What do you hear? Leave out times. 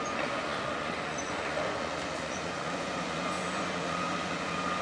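Hitachi Zaxis 470 LCH excavator's diesel engine working under load, with a steady whine and clanking as it digs and loads a dump truck.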